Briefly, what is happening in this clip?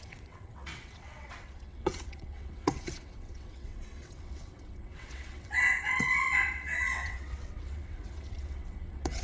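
A metal spoon stirring thick batter in a stainless steel bowl, with scattered clicks and scrapes of metal on metal.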